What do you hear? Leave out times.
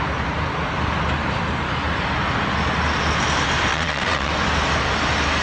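Steady city road-traffic noise.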